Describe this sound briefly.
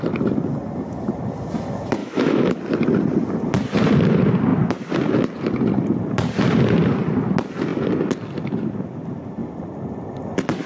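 A Porky 25-shot consumer firework cake firing.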